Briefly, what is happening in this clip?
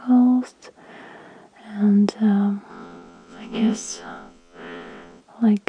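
A woman's soft, whispery voice in short, separate utterances, with a few small clicks between them.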